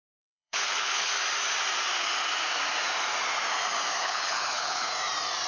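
Handheld electric router with a dovetail bit running loudly, starting abruptly about half a second in, its high whine slowly falling in pitch. It is taking a pass to hog out the dovetail neck pocket of an upright bass.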